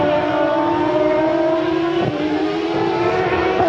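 Engines of 1994 Formula One race cars running at high revs on track: a steady high-pitched wail whose pitch drifts slowly down and back up.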